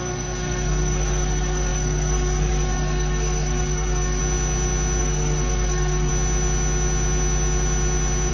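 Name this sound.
electrical hum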